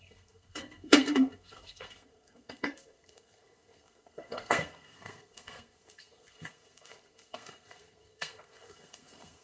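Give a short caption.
Clanks and knocks of a large metal cooking pot and its lid as sliced cassava and water go in.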